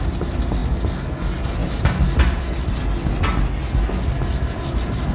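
Whiteboard eraser rubbing across a whiteboard, wiping off marker writing, with four sharper swipes in the middle.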